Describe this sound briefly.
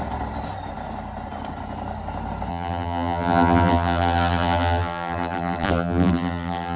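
Diesel engines of a small Komatsu bulldozer and 5-ton dump trucks at work, their engine speed rising and falling in spells.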